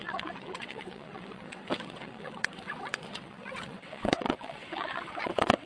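Small clicks of nails and tools being handled at a workbench, then a few sharp claw-hammer blows on wood, in two clusters about four and five and a half seconds in.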